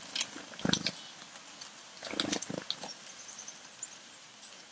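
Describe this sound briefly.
Backyard songbirds in winter: scattered short high chirps and calls, with irregular knocks and rustles throughout.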